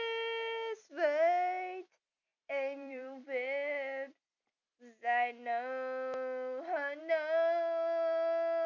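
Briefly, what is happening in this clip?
A high voice singing long held notes with no clear words, each note sliding up or down into pitch, in phrases broken by short silent pauses.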